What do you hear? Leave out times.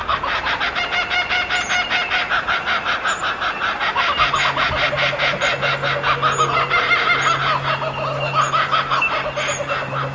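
Outdoor animal chorus.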